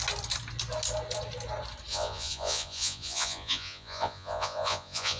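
Hand ratchet on a long extension clicking in short, irregular strokes as spark plugs are unscrewed.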